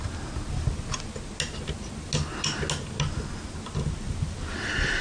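Light, irregular clicks and taps of metal camera-rig parts as a SmallRig SSD holder is shifted and clamped on a camera cage, several clicks close together in the middle. A soft rustle comes near the end.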